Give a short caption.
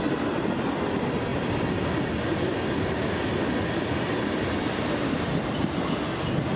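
Florida East Coast freight train's cars passing at speed: a loud, steady rumble of steel wheels on the rails, with a high, wavering wheel squeal over it.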